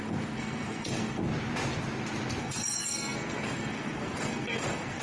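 A few sharp knocks of a meat cleaver and knife against a wooden chopping block as mutton is cut, over a steady background rumble. A brief high-pitched chirp sounds about midway.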